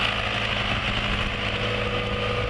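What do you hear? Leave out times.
A John Deere 6400 tractor's four-cylinder diesel engine running steadily as the tractor drives.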